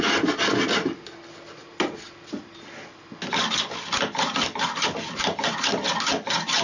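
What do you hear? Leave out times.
Hand tool working wood in long scraping stretches.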